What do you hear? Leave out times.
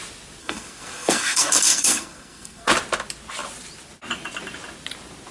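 Objects being handled on a wooden floor: binders and books set down and shifted, paper rustling, and small metal dishes clinking, in a string of irregular knocks and clinks.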